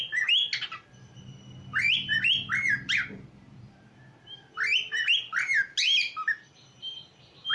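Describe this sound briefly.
Cockatiel singing: it starts with soft raspy chatter.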